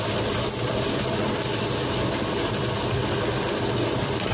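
Sliced onions sizzling steadily in hot oil in a stainless-steel pot while a wooden spoon stirs them; the onions are nearly browned.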